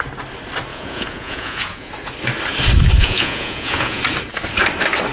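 A large spiral-bound paper book being handled and its cover turned over: papery rustling and small clicks, with a thump about three seconds in as the cover comes down.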